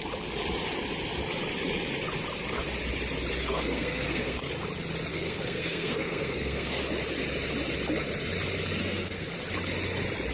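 Steady wash of flowing river water around a man wading waist-deep.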